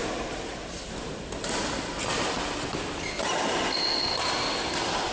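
Badminton rackets striking a shuttlecock during a doubles rally: a series of sharp hits, about six, the loudest about three seconds in, in a large indoor hall. A brief high squeak comes just after the loudest hit.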